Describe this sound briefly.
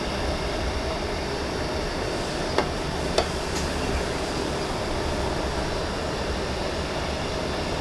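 Metal pot steamer at a full boil, its water and steam giving a steady rushing hiss and rumble under the pan.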